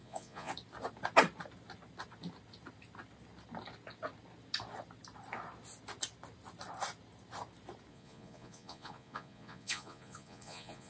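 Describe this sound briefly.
Close-miked mouth sounds of a person eating braised pork leg curry with rice: irregular chewing, lip smacks and clicks.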